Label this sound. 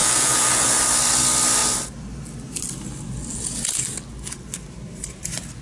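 airbrush compressor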